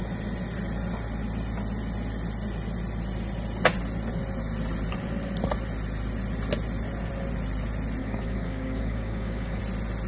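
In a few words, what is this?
excavator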